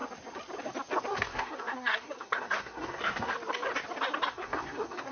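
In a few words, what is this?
chicken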